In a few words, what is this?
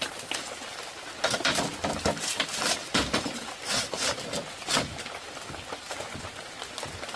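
knocks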